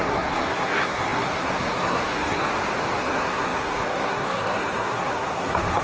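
Ocean surf breaking on the rocks at the foot of a sea cliff: a steady wash of noise, with some wind. Two small clicks near the end.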